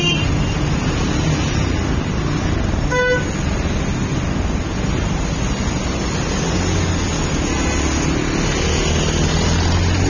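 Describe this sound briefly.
Congested city traffic: a steady rumble of idling and slowly moving car and motorbike engines.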